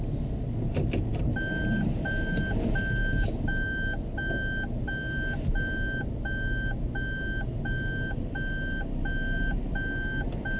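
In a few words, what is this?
car warning beeper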